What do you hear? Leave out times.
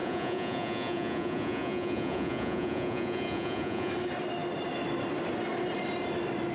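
Double-stack intermodal freight cars rolling past.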